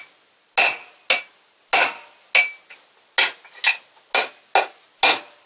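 A hammer strikes an aluminium drift held against the rear cover of a Ural motorcycle engine block, about a dozen sharp metallic knocks at roughly two a second, each with a short ring. The blows are meant to break the tight, factory-fitted cover free of the heated crankcase.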